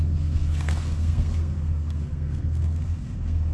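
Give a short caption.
Twin Mercury Verado 300 V8 outboards idling with a steady low hum, with a few faint clicks and rustles as a cast net is gathered and loaded for a throw.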